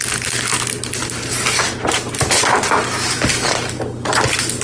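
Pages of a hardcover picture book being turned and handled. The paper rustles in several bursts.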